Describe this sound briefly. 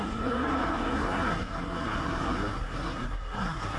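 Yamaha YZ250F four-stroke single-cylinder dirt bike engine, heard from the rider's helmet camera.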